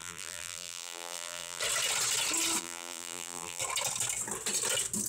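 Soda fountain ice dispenser dropping ice cubes into a paper cup: a loud, continuous clatter that stops shortly before the end.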